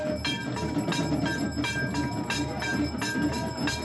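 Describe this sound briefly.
Temple bells ringing without a break during aarti.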